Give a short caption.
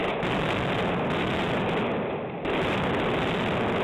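Mascletà firecrackers (masclets and tracas) exploding in a rapid, continuous, very loud barrage.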